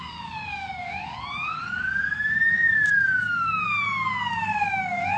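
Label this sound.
siren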